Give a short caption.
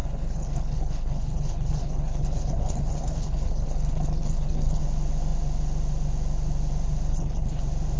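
Car engine idling with a steady low hum.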